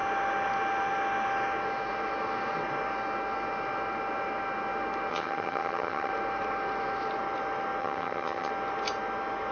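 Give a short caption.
Steady machine hum with a few light clicks.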